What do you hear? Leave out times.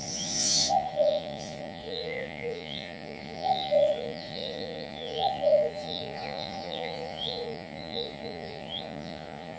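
Birds calling.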